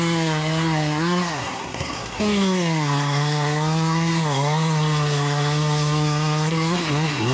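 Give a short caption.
Stihl two-stroke chainsaw running at full throttle through a cut, its pitch dipping and recovering as the chain bites into the wood.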